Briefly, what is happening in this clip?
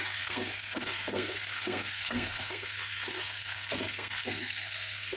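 Cauliflower and potato pieces sizzling in hot oil in a nonstick kadhai as a wooden spatula stirs them.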